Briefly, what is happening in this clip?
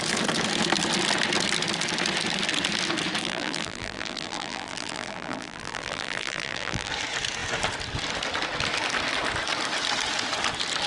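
Hard PVC-pipe rear wheels of an electric drift trike sliding and rolling over rough asphalt: a continuous gritty, scraping hiss that swells and fades.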